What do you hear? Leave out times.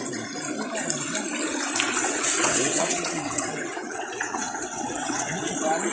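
Shallow creek running over stones: a steady rush of water.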